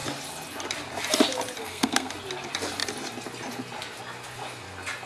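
Fresh cheese curd being squeezed by hand in a cloth to press out the whey, with soft wet handling sounds and a few short clicks and knocks against the bench and hoops.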